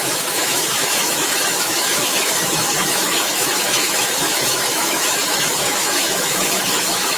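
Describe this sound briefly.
Steady rain falling on a tiled roof: an even, unbroken hiss of rainfall.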